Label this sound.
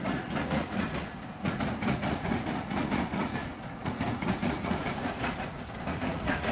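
freight train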